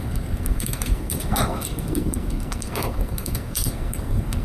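Budgerigars husking seed from a hand with their beaks: faint, irregular little clicks and cracks, a quick cluster of sharper ones a little before the end.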